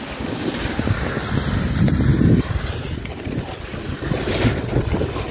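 Wind rushing over the microphone of a phone carried by a skier going downhill, over the steady hiss of skis sliding on snow.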